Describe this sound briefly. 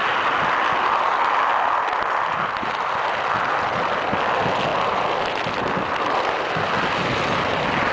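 Garden railway train running along its track, heard from a camera riding on it: a steady rolling noise of motor and wheels on the rails, with occasional light clicks.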